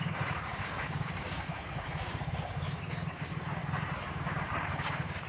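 Insects calling in a steady, high, pulsing chorus, over a low, fast pulsing drone and brief paired chirps that recur every second or so.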